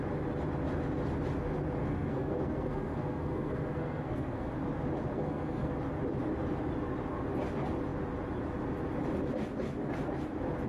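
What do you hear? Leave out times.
Irish Rail 2600 class diesel multiple unit running along the line, heard from inside the coach through an open window: a steady drone and hum of engine and wheels on rail, with a few sharp clicks over rail joints.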